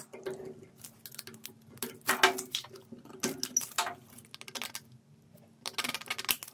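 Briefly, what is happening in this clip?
Irregular light metallic clicks and scrapes of a steel snap ring being worked over a hammer drill's shaft by hand and with a tool.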